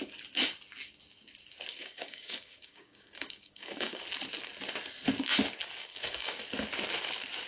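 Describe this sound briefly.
Clear plastic wrapping being torn open and pulled off a hardcover book, crinkling and crackling throughout.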